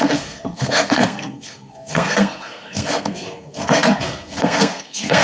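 A kitchen knife dicing a tomato on a cutting board: irregular knocks of the blade through the flesh onto the board, roughly two a second.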